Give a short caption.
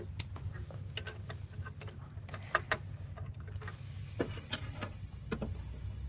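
Small plastic clicks and taps of Playmobil figures being handled.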